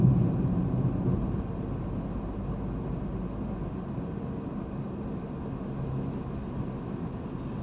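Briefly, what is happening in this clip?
Steady road and engine noise heard inside a moving car's cabin.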